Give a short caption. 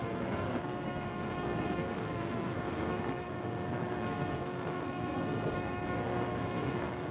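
Parrot Disco fixed-wing drone's electric motor and pusher propeller, heard from on board as a steady high-pitched whine over wind rush on the microphone.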